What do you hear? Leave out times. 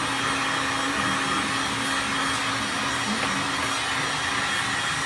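Handheld heat gun running steadily, its fan blowing hot air to dry fresh paint: a constant rush of air over a low, even hum.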